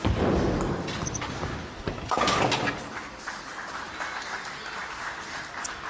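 Bowling ball striking a single pin for a spare, a sudden clatter just after the start, followed by a second loud knock of pins about two seconds later.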